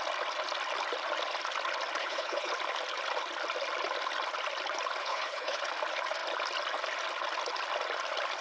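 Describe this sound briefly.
Small woodland stream running over rocks in a little cascade: a steady, even rush of splashing water with no deep rumble.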